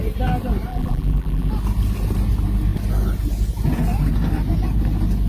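A steady low motor hum, with faint voices talking over it now and then.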